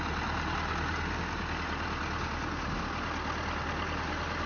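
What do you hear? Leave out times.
Tractor engines running as the machines pass.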